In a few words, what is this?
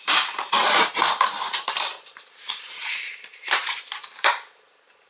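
paper trimmer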